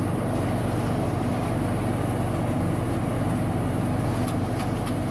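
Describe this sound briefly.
Tractor engine running steadily under load while a Gehl 400 forage harvester chops standing corn and blows it out of its spout, a continuous loud machine drone.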